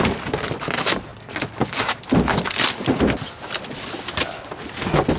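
Large cardboard box being opened by hand without a knife: irregular scraping, rustling and sharp knocks of cardboard, with the plastic packing strap being pulled.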